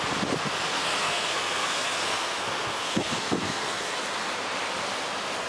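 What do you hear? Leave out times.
Hurricane Sandy's storm wind blowing as a steady loud hiss.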